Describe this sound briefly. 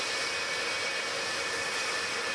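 F-4 Phantom II's twin J79 turbojets running at ground idle: a steady high-pitched jet whine over broad engine noise.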